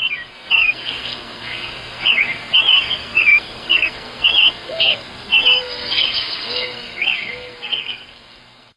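Birds chirping: a short, sharp falling call repeated about once or twice a second, with a few low notes in the second half, fading out near the end.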